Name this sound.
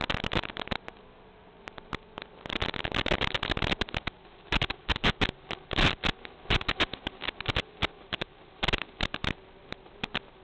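quadcopter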